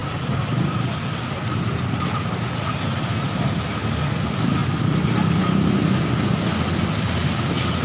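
Steady low rumble of city road traffic, with a faint steady whine above it.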